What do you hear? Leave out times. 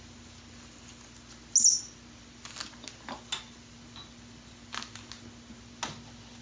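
A kitten playing with cat toys on a hardwood floor: light taps and rustles.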